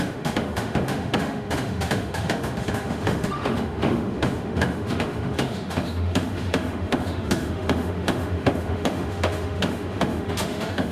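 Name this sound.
power hammer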